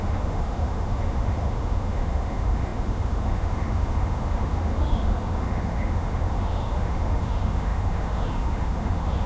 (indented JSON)
{
  "title": "Massage Treatment Room",
  "date": "2010-05-01 06:00:00",
  "description": "Birds and other peaceful nature sounds heard through the window at 6 am.",
  "latitude": "26.57",
  "longitude": "-80.09",
  "altitude": "3",
  "timezone": "America/New_York"
}